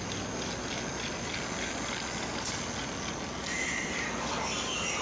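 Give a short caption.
Battery-powered toy high-speed train running around a loop of plastic track, its small motor humming with light clicking from the wheels and track joints.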